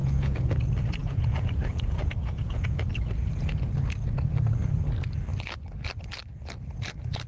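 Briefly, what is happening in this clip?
Close-miked chewing: wet mouth clicks and crunching of food and raw greens.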